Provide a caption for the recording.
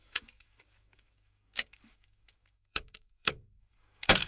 Tearing apart pieces of wood. Recorded with AT 2035.